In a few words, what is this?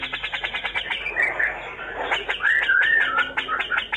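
bulbul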